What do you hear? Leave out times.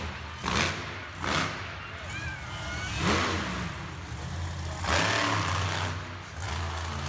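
Monster truck engine running loud and deep, revved hard in about five short surges as the truck drives and turns on the dirt, echoing in an indoor arena.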